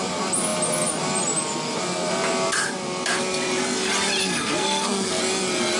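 Linde forklift engine running, its pitch shifting as the truck lifts and carries a crated loader bucket. Two sharp knocks come half a second apart about two and a half seconds in.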